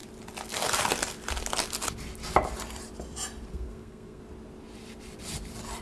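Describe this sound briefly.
Kitchen knife chopping and slicing on a wooden cutting board: scattered sharp knocks of the blade against the board.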